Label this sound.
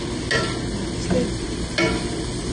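stir-frying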